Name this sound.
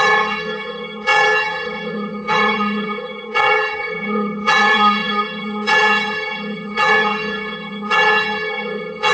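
church bell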